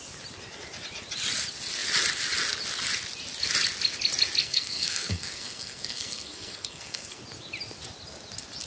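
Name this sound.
bird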